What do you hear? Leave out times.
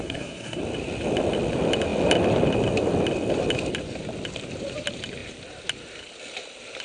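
Mountain bike running down a dirt singletrack, heard from a camera mounted on the bike.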